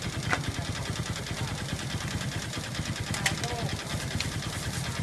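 A small engine idling with a steady, fast-pulsing low rumble, with faint voices and a few light clicks over it.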